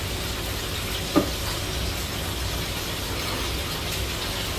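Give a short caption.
Food sizzling in a frying pan on a gas stove, a steady hiss.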